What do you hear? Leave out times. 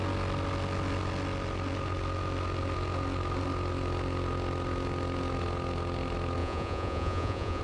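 A mini bike's small engine, fitted with an oversized 22 mm carburetor, pulls at a steady speed on the road with wind rushing past.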